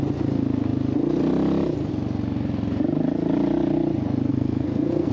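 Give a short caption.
Quad bike (ATV) engine running under throttle while riding.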